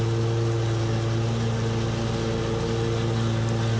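Gravely 52-inch residential zero-turn mower's engine running with the blades engaged, cutting tall wet grass. It holds one steady pitch and hums along under the load with no lack of power.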